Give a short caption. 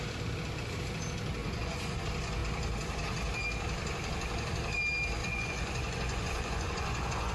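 Car engine and road noise while driving.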